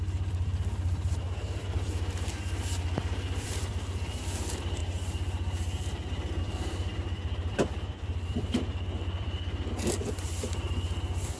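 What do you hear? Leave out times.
Engine of a Ranger side-by-side utility vehicle idling steadily, with scattered short rustles and clicks over it.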